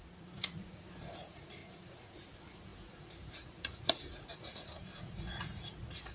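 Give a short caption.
A sheet of origami paper rustling and crinkling as it is folded and creased by hand.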